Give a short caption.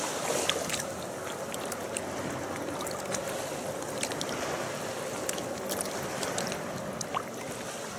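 Sea water lapping and splashing against a rocky shore, with wind on the microphone: a steady wash of noise dotted with many small ticks and splashes.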